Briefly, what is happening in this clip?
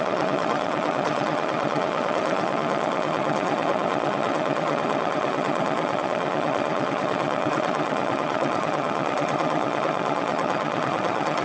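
Juki F600 sewing machine stitching steadily at high speed, a fast, even needle rhythm, while free-motion quilting with the feed teeth lowered.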